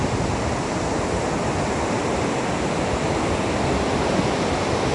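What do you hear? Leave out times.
Ocean surf breaking on a sandy beach: a steady, continuous wash of waves.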